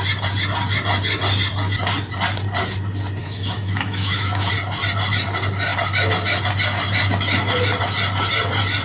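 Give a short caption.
A wire whisk stirring a thickening milk, cornflour and pineapple juice mixture in a metal pan, its wires scraping and knocking against the pan in a quick, even rhythm.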